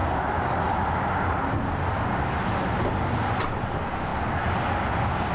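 Steady outdoor ambient noise: an even hiss over a low rumble, with a few faint ticks.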